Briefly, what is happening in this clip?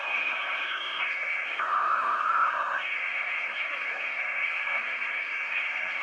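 ICOM IC-PCR1000 shortwave receiver in lower sideband with a narrow 2.8 kHz filter, putting out a steady band-limited hiss of static as it is tuned down the 40 m amateur band. Signals passing through the passband are heard as steady whistle tones, each at a different pitch, coming and going.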